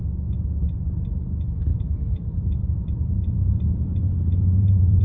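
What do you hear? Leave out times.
City street noise.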